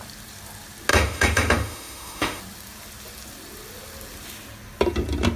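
Wooden spatula stirring chopped carrots, potatoes and onions frying in a pan, over a faint sizzle. There is a quick run of sharp knocks against the pan about half a second in, then one more. Near the end a glass lid clatters as it is set on the pan.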